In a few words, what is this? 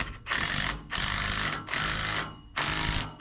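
power tool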